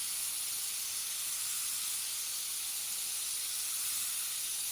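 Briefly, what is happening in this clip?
Pressurized sandblaster blasting abrasive from its hand nozzle onto a rusty steel lawn-tractor mower deck to strip the rust: a steady, unbroken hiss of air and sand.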